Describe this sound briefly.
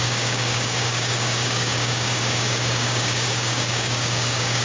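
Steady, even hiss with a constant low hum underneath, the noise of the nest cam's audio feed; no eagle calls.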